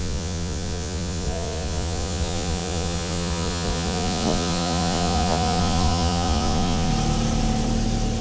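An SUV driving slowly past, its engine running at low revs. It grows louder as it draws near about halfway through, then eases slightly as it moves away.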